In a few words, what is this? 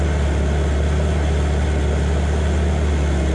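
bulldozer engine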